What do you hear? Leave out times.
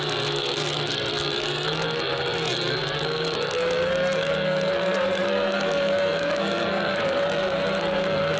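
Quadrone X HD toy quadcopter's motors and propellers whirring, loud and close to the onboard camera's microphone.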